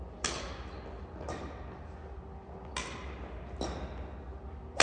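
Badminton rackets striking a shuttlecock back and forth in a rally, five sharp cracks about a second apart, each ringing on in a large gym hall; the last, near the end, is the loudest. A steady low hum sits underneath.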